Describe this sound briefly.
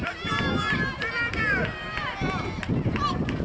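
Several voices shouting and calling out over one another, high-pitched and unintelligible, from spectators and coaches at a youth football game, with a steady low outdoor noise underneath.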